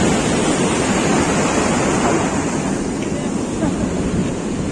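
Sea surf washing steadily onto a sandy beach, with wind buffeting the phone's microphone.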